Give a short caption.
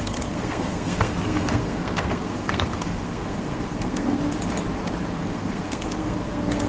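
Typing on a computer keyboard: irregular runs of key clicks over a steady low background hum.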